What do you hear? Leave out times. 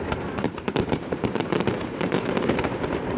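Fireworks display: a dense, continuous run of crackling and popping bursts with no break, over the steady chatter of a large crowd.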